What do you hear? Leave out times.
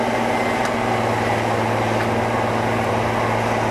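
Farm tractor's diesel engine running steadily under load while pulling a tine cultivator through soil.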